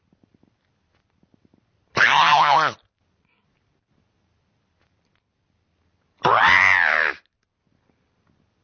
A few different options for a high monster/creature scream, or maybe it's just me after a project crash. It's fun to be a monster.